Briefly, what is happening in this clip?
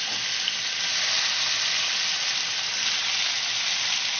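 Cubes of thick-cut pork loin sizzling loudly as they fry in hot oil in a frying pan.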